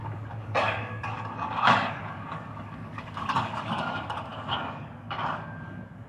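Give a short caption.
Caterpillar track hoe's diesel engine running steadily while its bucket works a pile of demolition rubble, with irregular crashes and clatter of broken masonry and concrete.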